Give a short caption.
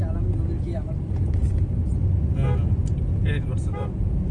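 Steady low road and engine rumble heard from inside a moving car.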